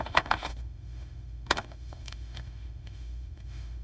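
Close handling noise: a quick cluster of light clicks and taps in the first second and a single sharp click a little under two seconds in, then faint ticks over a steady low hum.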